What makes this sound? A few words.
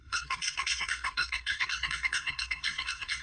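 squeaky toy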